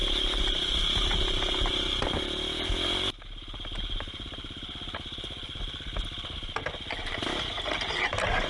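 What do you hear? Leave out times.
Enduro dirt bike engine, heard close from the rider's own bike, revving up and down over and over as the throttle is worked on a rough climb, with rattling and scraping from the bike over rocks.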